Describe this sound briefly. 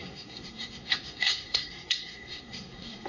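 Sparse metallic clicks and clinks of a screwdriver and screws against the steel rear brake drum cover of a Kazuma Panda ATV as the cover's screws are fitted.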